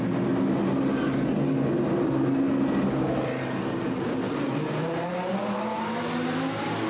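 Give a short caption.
Engines of a line of GT race cars, among them a Mercedes-AMG GT3 and Porsche 911s, running steadily at low speed as they roll down the pit lane and pass one after another.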